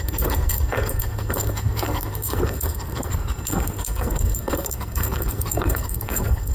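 Footsteps of a person and two small leashed dogs on an asphalt path: light, irregular clicks and scuffs, several a second, over a steady low rumble.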